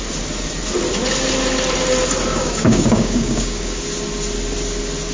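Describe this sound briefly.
Cardboard core cutter running.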